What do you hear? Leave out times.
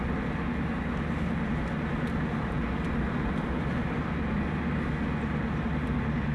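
Car engine and road noise heard from inside the cabin while driving: a steady low hum.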